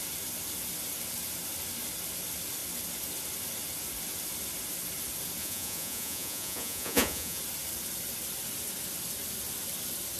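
KitchenAid Superba KAWS850LT1 top-load washer filling its tub: a steady hiss of water running in. A single sharp knock about seven seconds in.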